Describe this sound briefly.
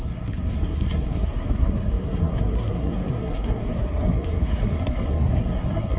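Bicycle riding on an asphalt path: a steady low rumble of wind buffeting the camera microphone and tyre noise, with a faint steady hum and scattered light clicks.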